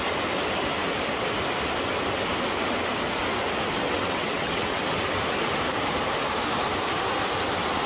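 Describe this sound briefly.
Mountain stream rushing over boulders.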